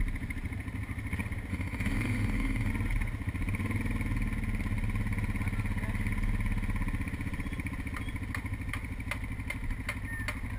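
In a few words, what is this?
motorcycle engine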